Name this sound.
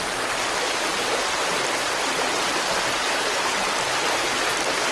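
creek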